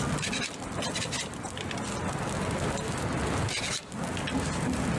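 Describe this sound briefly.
Charcoal fire under a grill of salt-crusted tilapia.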